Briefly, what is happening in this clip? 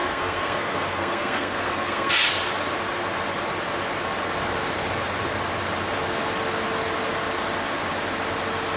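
Steady running noise of container-crane machinery.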